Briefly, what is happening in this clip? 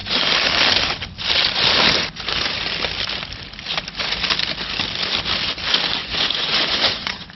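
Dry dead leaves crunching and rustling under footsteps and body movement, in irregular bursts with a few short pauses.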